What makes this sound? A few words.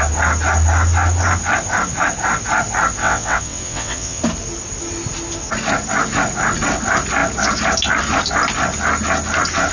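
frying oil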